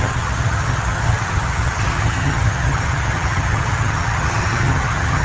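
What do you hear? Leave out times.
Steady rushing noise with a deep low rumble underneath, unchanging throughout.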